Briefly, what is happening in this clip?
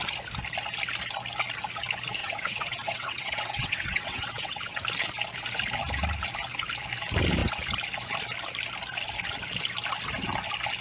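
Small waterfall in a stone-ledge garden pond trickling steadily over the rocks into a shallow pebble pool, with a few brief low rumbles.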